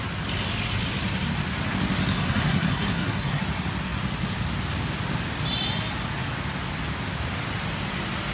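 Street traffic: a steady low rumble of cars in the road, swelling a little about one and a half to two and a half seconds in. A brief high-pitched tone sounds about five and a half seconds in.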